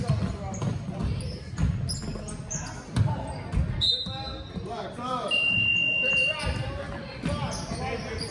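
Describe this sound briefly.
Basketballs bouncing on a hardwood gym floor during a game, with a few brief high squeaks from sneakers, and players' and spectators' voices echoing in the hall.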